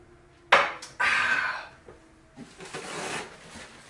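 Two sudden noisy bursts about a second in, then softer rustling: a paper towel torn off its roll and rubbed against the face.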